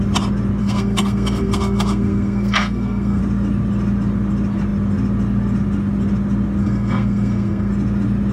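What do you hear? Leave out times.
A kitchen knife tapping on a hard cutting board as peppers and onions are chopped.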